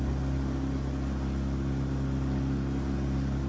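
A motorboat's engine running at a steady speed, a constant hum, with water rushing and splashing past the hull.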